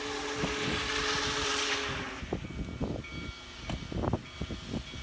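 Union Pacific 4014 Big Boy steam locomotive's whistle sounding a long blast for the crossing, which cuts off about two seconds in. Irregular low thumps follow.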